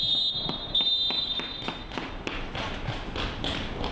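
Referee's whistle giving the last two of three long blasts, the final-whistle signal for the end of the match. Scattered sharp knocks follow over the next couple of seconds.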